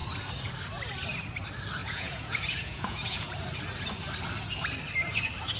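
Long-tailed macaques giving high, thin squealing screams: several short calls near the start, then one drawn-out squeal wavering in pitch for about three seconds, with a steady low rumble underneath.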